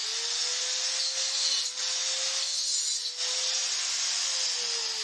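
A small motor running steadily, a whine over a hiss, its pitch sagging near the end.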